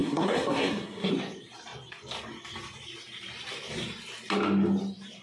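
Water splashing and sloshing as a wet, shampooed dog is bathed, with loud bursts of splashing about half a second in and again about four and a half seconds in.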